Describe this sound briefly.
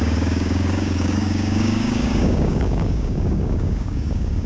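Motorcycle engine running under way, its pitch rising and falling with the throttle, heard close from the rider's helmet.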